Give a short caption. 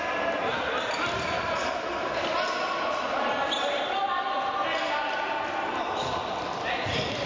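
Indoor futsal play in a sports hall: players' shouts and calls mixed with ball kicks and bounces on the court, echoing in the large hall.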